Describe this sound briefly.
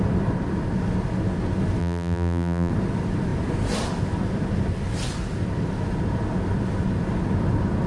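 Steady road and engine noise heard from inside a moving car, tyres running on wet pavement.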